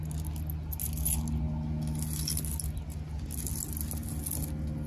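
Metal costume jewelry clinking and jangling in several short bursts as necklaces are handled and set down, over a steady low hum.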